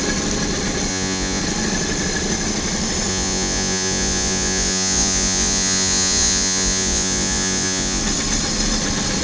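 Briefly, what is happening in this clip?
Chicago Dreis & Krump 90-ton press brake running idle: a steady machine hum with a thin high tone above it, unchanging throughout.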